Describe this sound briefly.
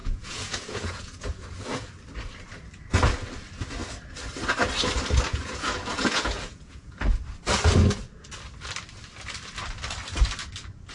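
Rustling and handling of household items, bags and boxes as things are sorted, with a few sharp knocks.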